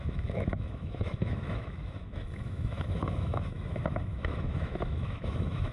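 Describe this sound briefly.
Sea kayak being paddled through light chop: the paddle blades dip and splash irregularly and water slaps against the hull, under steady wind noise on the microphone.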